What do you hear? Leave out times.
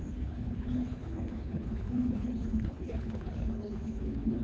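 Outdoor background: a low steady rumble with a constant hum, and faint voices of other people now and then.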